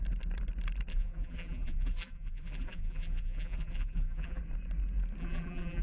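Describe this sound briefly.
Mountain bike riding over a rough dirt and stony trail, heard from the bike: a heavy continuous rumble with constant rattling and clicking from the bike and its tyres over stones.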